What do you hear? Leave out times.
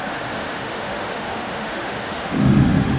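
Heavy rain pouring steadily onto foliage and ground.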